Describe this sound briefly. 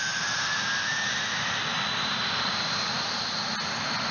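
Soko G-2 Galeb's Rolls-Royce Viper turbojet running while the jet taxis, a high whine over a rushing roar.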